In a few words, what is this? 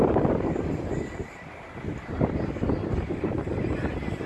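wind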